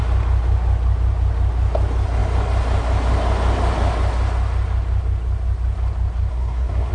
Sound of the waves, On the coast
Zoom H2n MS+XY +Sptial Audio